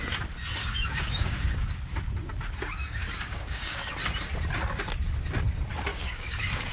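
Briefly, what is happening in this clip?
Farm machinery working: a low rumble under continuous clattering and crackling.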